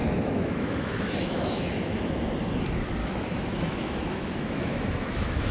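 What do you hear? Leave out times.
Wind buffeting the microphone of a head-mounted camera, a steady low rumble.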